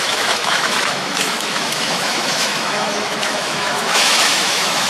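Dry leaf litter rustling and crackling as monkeys move over it, with several short crackles in the first couple of seconds and a longer rustle about four seconds in, over a steady outdoor hiss.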